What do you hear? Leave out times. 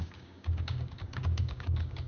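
Typing on a computer keyboard: a few scattered clicks.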